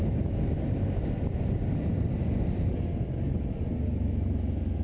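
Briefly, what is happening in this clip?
A motor vehicle driving: steady engine and road noise.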